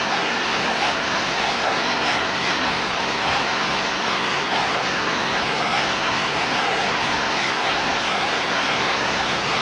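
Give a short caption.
Rows of textile mill machinery running together: a loud, steady, even din with no break or rhythm.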